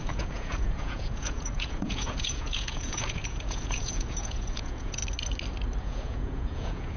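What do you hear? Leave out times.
A dog's metal chain collar jingling in light, scattered bursts as the boxer moves about.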